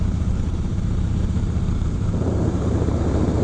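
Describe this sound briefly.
Harley-Davidson V-twin engine running steadily at cruising speed, heard from the rider's handlebars, mixed with wind and road noise.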